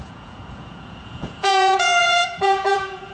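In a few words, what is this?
freight train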